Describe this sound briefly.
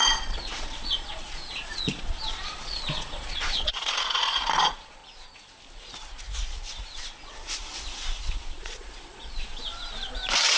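Chickens clucking, with many short high calls falling in pitch throughout.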